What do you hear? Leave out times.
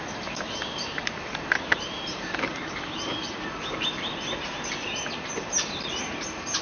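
Small birds chirping and twittering, many short high calls overlapping one another.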